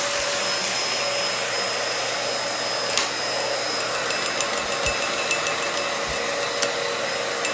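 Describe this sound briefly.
Dyson DC14 upright vacuum cleaner running steadily on a bare concrete floor.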